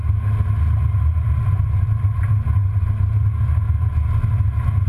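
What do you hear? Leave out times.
1994 Ford Bronco driving slowly over a dirt trail, heard from under the chassis beside the front suspension: a steady low rumble of engine and drivetrain.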